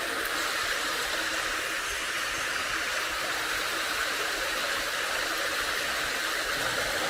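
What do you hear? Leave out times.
Creek water flowing, a steady rushing sound.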